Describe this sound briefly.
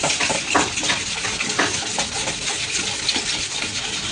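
Fine 1000-grit sandpaper being rubbed by hand back and forth over a wet plastic motorcycle headlight lens, a continuous scratchy rubbing in quick strokes. It is the wet-sanding stage that takes the yellowed, oxidised surface off the lens.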